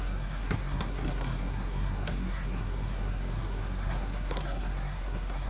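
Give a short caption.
Boat engine running steadily underway, a constant low hum.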